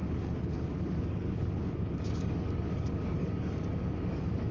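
Steady low drone inside the cabin of a Maruti Suzuki Alto K10 cruising at highway speed: its small three-cylinder petrol engine running under road and tyre noise.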